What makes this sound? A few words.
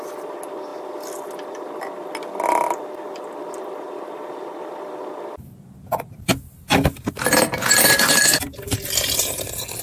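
glass pitcher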